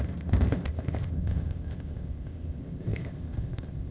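Steady low rumble of a vehicle driving, heard from inside the cab: engine and road noise with no speech.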